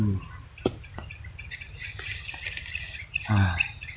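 Outdoor swamp-grassland ambience: birds chirping and a steady high insect drone. Two brief low voice-like grunts, one near the start and one about three and a half seconds in, and a couple of small clicks around the first second.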